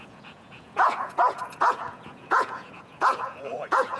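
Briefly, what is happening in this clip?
Large dog barking in runs of short, sharp barks.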